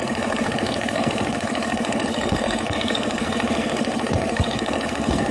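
Half-horsepower MEC belt-driven air compressor, pump and electric motor running steadily as it pumps the tank pressure up past about 90 psi. Two short knocks partway through, the second louder.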